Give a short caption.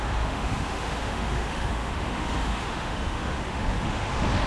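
Steady city-street traffic noise: cars passing on a wet road with tyre hiss, and wind rumbling on the microphone.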